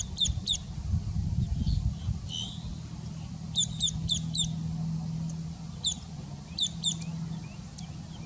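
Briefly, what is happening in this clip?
Boat-tailed grackle calling.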